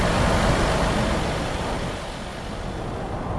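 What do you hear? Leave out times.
Semi-truck with a box trailer driving at motorway speed: a steady rush of tyre and wind noise, with no clear engine note.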